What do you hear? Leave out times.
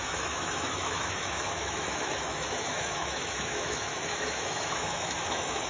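Steady rushing noise with a water-like character, even and unchanging.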